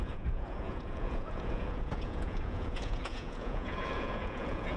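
Fire engines running with a steady low rumble, with a few sharp knocks as hoses and couplings are handled on the pavement.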